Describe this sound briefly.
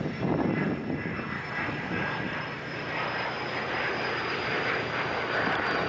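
An aircraft flying past.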